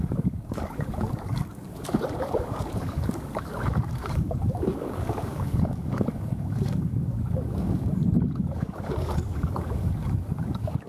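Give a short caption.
An inflatable kayak being paddled, with wind gusting on the microphone and paddle splashes in the water, loud and uneven through the first two thirds.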